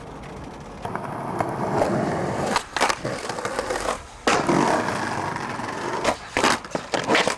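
Skateboard wheels rolling over brick paving and concrete. Sharp clacks follow several times in the second half as the board hits a concrete ledge and the ground.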